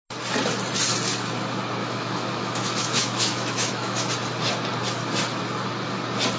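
Cat digging in a plastic litter tray: short, irregular scrapes and rasps of litter, over a steady low hum.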